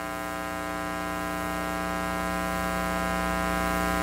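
Steady electrical mains hum from the church sound system, a low buzzing tone with a ladder of even overtones, swelling slightly over the few seconds.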